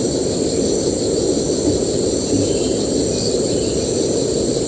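Steady chorus of forest insects: several high-pitched tones held without a break, over a low, even background noise.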